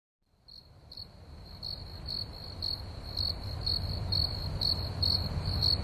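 Crickets chirping: a steady high trill with louder chirps about twice a second, over a low rumble. It fades in about half a second in, after silence.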